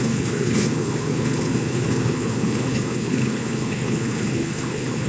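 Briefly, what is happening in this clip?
Walk-behind gas lawn mower's small engine running steadily as it cuts grass.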